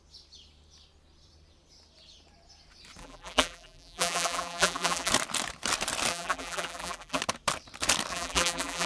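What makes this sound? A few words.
candy wrapper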